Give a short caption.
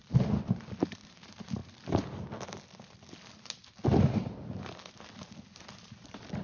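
Hands squeezing and crushing blocks of gym chalk into crumbs and powder.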